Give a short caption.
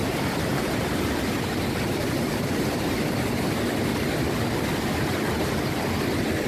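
River rapids rushing over rock ledges and small falls: a loud, steady rush of water.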